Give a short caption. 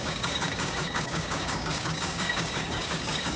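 Steam traction engine working hard, its exhaust chuffing in a rapid, even beat out of the smokestack.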